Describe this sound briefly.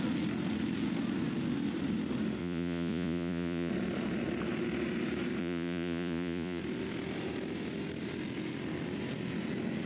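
Several racing dirt-kart engines running hard together, a steady buzzing drone as the pack laps the track.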